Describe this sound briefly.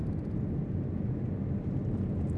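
Car engine and road noise heard from inside the cabin while driving, a steady low rumble.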